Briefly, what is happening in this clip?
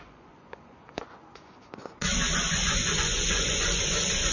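A few faint ticks.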